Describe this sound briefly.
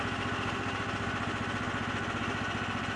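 Portable band sawmill's 14 hp engine running under load while the blade saws a log, its note shifting a few times.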